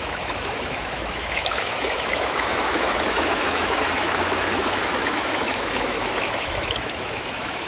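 Shallow creek water running and babbling over rocks, a steady rush that grows a little louder from about two seconds in and eases again near the end.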